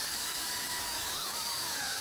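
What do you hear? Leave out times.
3.5-inch cinewhoop FPV drone's brushless motors and propellers whining loudly and steadily, close up from the drone's own camera, the pitch dipping and swinging back a few times as the throttle changes.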